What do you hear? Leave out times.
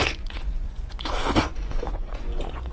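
Close-up eating sounds of a person biting and chewing braised beef tendon: irregular mouth clicks and smacks.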